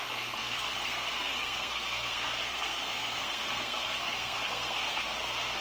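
Breaded country-style steaks sizzling steadily in hot grease in a cast-iron skillet, all but done frying.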